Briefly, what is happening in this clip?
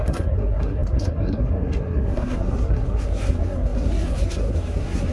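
Steady low rumble inside a Jeep Wrangler's cabin, with faint scattered clicks.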